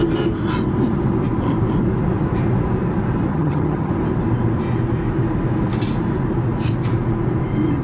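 Car cabin noise while driving: a steady low rumble of engine and tyres on the road, with a few faint clicks in the second half.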